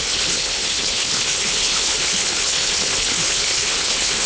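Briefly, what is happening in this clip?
Food frying in a hot pan.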